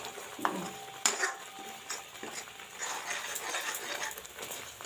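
Metal spoon stirring and scraping thick, simmering rabdi in a metal pan, with a few sharp clinks of spoon on pan in the first second and a half. The milk has been reduced almost to the finished rabdi.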